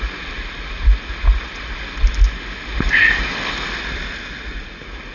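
Surf washing on the shore under a steady hiss, with several low thumps of wind and buffeting on the microphone, the strongest about one and two seconds in.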